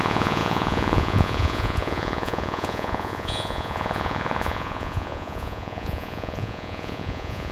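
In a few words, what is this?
vehicle engine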